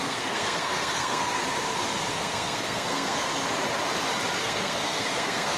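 Mumbai suburban local electric train passing fast close by: a loud, steady rush of wheels on rails and rattling carriages, with a faint steady whine running through it.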